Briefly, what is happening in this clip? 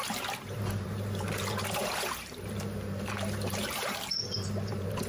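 Giantex EP23113GB top-loading washing machine agitating its load in a fabric-softener rinse.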